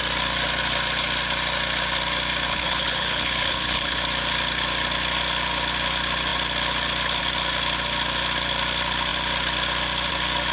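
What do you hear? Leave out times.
Small propane-fuelled engine fitted with a GEET fuel processor, idling steadily.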